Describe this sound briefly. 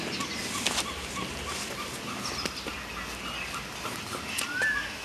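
Many short bird calls and chirps from birds in wire-mesh aviaries.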